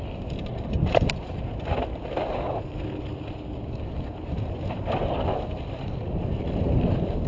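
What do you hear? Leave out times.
Wind rushing over a helmet-mounted camera's microphone while a Specialized Big Hit downhill mountain bike descends a rough dirt trail. The tyres rumble over dirt and rocks and the bike rattles.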